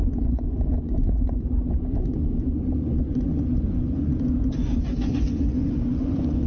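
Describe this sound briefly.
Steady low rumble of city street traffic heard from a moving bicycle.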